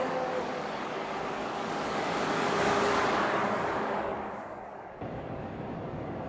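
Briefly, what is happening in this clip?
Road noise of trucks on a highway.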